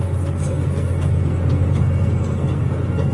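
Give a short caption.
Metal lathe running steadily at slow speed, a low hum with an even hiss above it, while a 9 mm machine reamer in a floating holder cuts into an oiled bore in the spinning workpiece.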